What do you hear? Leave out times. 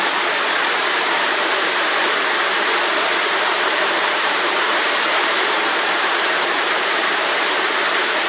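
Mountain waterfall: a steady rush of water falling down a rock face.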